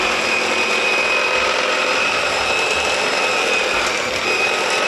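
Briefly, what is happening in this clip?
Electric hand mixer running steadily, its beaters whisking cake batter with milk in a stainless steel bowl.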